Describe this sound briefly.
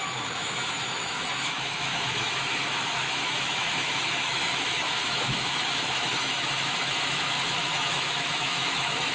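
Large vertical band saw ripping a meranti plank: a steady run of blade through hardwood, its tone shifting several times as the board is pushed through the cut.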